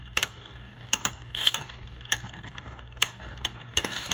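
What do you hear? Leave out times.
Beyblade spinning tops clicking and clattering against each other and the plastic stadium wall.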